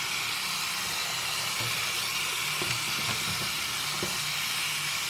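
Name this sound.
water tap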